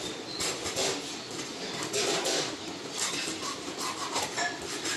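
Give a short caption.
Hilsa being cut into steaks on a bonti blade: irregular crunches, scrapes and knocks as the fish is pressed down through the blade, with clinks of handling among them.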